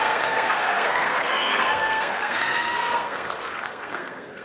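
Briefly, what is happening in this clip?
Audience applauding in a hall.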